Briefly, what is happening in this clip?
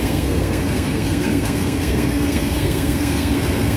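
Freight train of open hopper cars rolling past, steel wheels clacking over the rail joints with a steady rumble.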